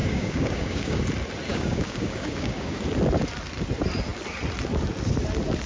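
Rain on a wet city street, with wind rumbling and gusting on the microphone.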